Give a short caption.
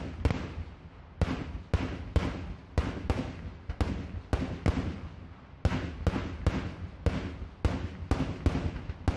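Daytime fireworks.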